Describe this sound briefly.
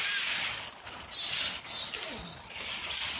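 Dry fallen leaves rustling and crackling in short irregular bursts as a toddler scrapes a plastic toy rake through them.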